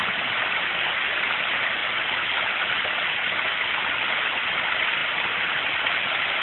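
Water from an artificial rock waterfall splashing into a swimming pool: a steady, even rush of falling water.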